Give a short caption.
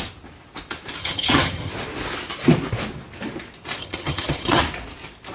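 Knife cutting packing tape on a cardboard shipping box, with tape tearing and the box being handled, in irregular short strokes and scrapes.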